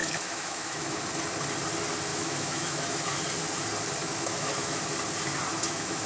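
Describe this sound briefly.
Spice masala sizzling steadily in hot oil and ghee in a pressure pan as it is fried and stirred.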